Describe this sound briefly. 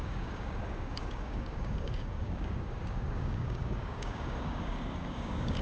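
Steady road and wind noise heard from a moving bicycle, with car traffic passing alongside.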